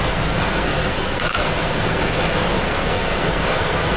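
Steady fan-like background hum, with two light clicks about one and a half seconds in from a plastic phone case and its metal magnet disc being handled.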